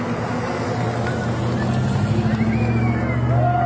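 Engine of a large SUV driving slowly past close by, a steady low drone that grows louder over the second half, with onlookers' voices calling out over it.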